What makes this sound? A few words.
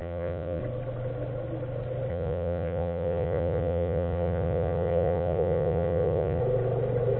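motorboat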